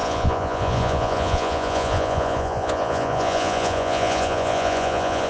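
Radio-controlled scale Cat D9 crawler running steadily as it creeps forward on its tracks over dry leaves, towing a loaded log trailer.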